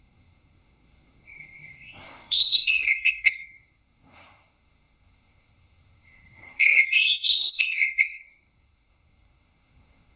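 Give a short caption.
Orange-headed thrush singing.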